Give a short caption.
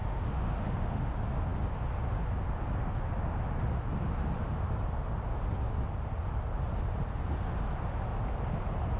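Steady driving noise of a car moving along a city road: a constant low rumble of tyres and engine, with no distinct events.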